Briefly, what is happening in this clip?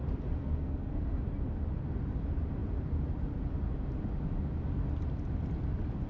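Wind buffeting the microphone: a steady low rumble with no breaks.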